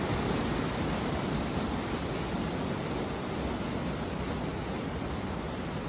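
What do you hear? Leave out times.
Steady rush of whitewater rapids at a river falls, heard close.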